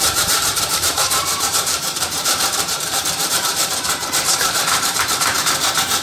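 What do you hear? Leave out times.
Peeled pumpkin (petha) being grated on a stainless-steel box grater.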